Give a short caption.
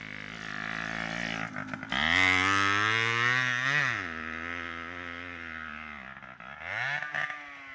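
Small dirt bike engine revving up and down as it is ridden, several rising-and-falling revs.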